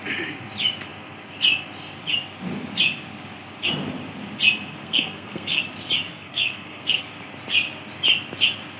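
Blue-crowned hanging parrot (serindit) calling with short, high, falling chirps, about two a second at uneven spacing.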